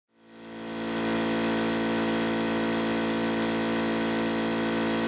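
Electric air compressor running with a steady, even hum that fades in about half a second in.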